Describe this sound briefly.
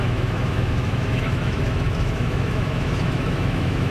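Bus diesel engine and road noise heard from inside the bus, running steadily under load. The engine note climbs slowly.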